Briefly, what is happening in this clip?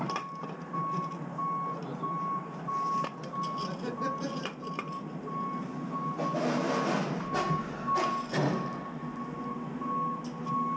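Bricklaying on a scaffold: sharp knocks and taps on brickwork as bricks are laid and checked with a spirit level.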